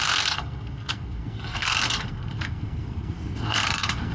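Kick-starter of a Honda GL Max motorcycle pushed down by foot three times, each stroke a short ratcheting rasp about half a second long. The lever returns on an improvised external spring fitted in place of the broken internal kick-starter return spring.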